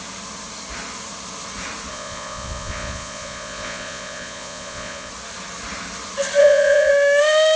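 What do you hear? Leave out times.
Steady steam hiss from the Southern Railway Merchant Navy class Pacific locomotive Clan Line, with faint regular beats.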